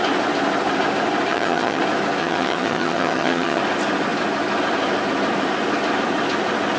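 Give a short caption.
A steady mechanical drone, like an idling engine, with several held tones, unchanging throughout; a few faint high ticks sound over it.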